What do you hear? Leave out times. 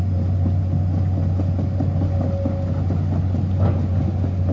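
Komatsu PC210 hydraulic excavator's diesel engine running steadily with a low hum and a wavering whine above it, with a few short knocks from the machine.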